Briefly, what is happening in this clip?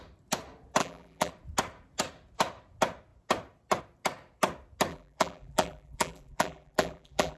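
Thick-bladed Work Tuff Nomad fixed-blade field knife chopping into the edge of a wooden door.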